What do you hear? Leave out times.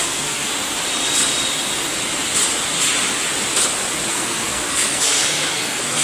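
Steel tube mill running, with steel strip feeding through its forming and guide rolls.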